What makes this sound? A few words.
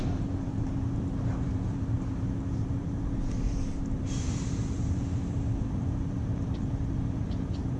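drone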